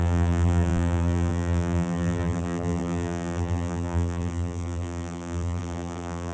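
Steady rushing jet noise from a Boeing 737-800's CFM56-7B engines, with a faint engine whine that rises slightly and fades out about two seconds in. Wind gusts on the microphone.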